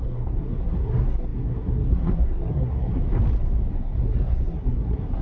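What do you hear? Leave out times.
Steady low rumble of road and tyre noise heard from inside a moving car, with frequent faint irregular ticks over it.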